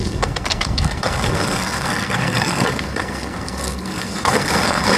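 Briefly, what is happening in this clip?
Skateboard wheels rolling over rough asphalt, a rush that swells and fades, broken by sharp clacks of the board popping and landing. The sound drops out briefly a few times.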